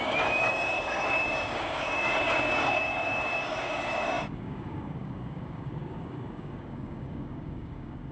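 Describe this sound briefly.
Handheld electric blower running, blowing dust out of an open desktop computer case.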